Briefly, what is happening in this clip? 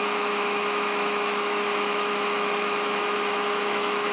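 Steady machine drone with a whine on top, like a motor or fan running continuously.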